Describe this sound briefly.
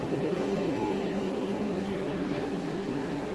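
ShopBot CNC router's spindle running as the bit cuts a profile through a wooden sheet, with the dust collection drawing through the dust shoe. It is a loud, steady hum of several tones.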